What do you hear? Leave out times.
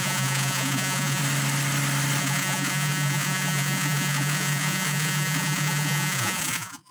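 Cadence Robust 1000W blender running on its first, lowest speed, blending soursop pulp and water.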